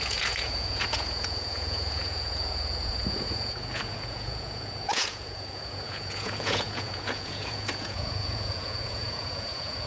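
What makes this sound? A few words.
water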